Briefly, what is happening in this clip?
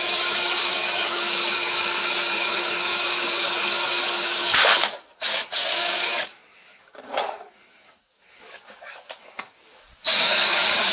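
Drill driving a flex-shaft drain cleaner, its cable spinning inside a sheath to clear a clogged kitchen sink drain.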